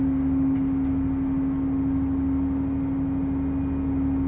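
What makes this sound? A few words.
truck engine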